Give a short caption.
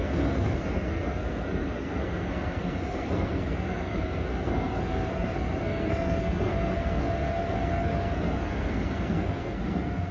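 Keikyu 1500 series electric train with Toyo GTO-VVVF traction equipment, heard from inside a passenger car while running: a steady low rumble of wheels and running gear.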